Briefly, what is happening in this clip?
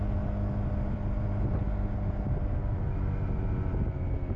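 Honda Grom's 125 cc single-cylinder engine under way, heard from the rider's seat while pulling up through the gears.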